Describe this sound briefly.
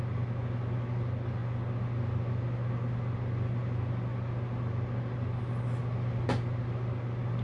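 A steady low machine hum.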